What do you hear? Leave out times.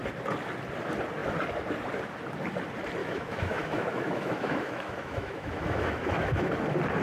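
Lake water lapping against a rocky limestone shore.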